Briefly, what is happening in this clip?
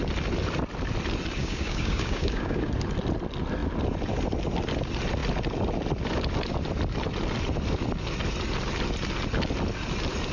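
Mountain bike riding a rough dirt trail, with wind rushing over the microphone and a steady run of rattles and knocks from the bike over the ground.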